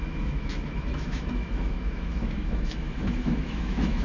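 Inside a moving 81-765/766/767 "Moskva" metro car: the steady low rumble of wheels and running gear on the rails, with scattered sharp clicks and knocks. A faint high steady tone fades out about halfway through.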